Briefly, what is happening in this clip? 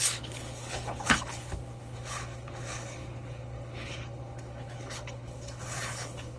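Scrapbook paper being handled: soft rustling and rubbing as a sheet is smoothed and pressed into place, with a couple of small clicks.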